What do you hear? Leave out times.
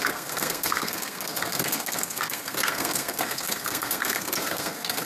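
Rainwater overflowing from a blocked hopper and split downpipe, splashing and spattering down a brick wall as a dense crackle of drops.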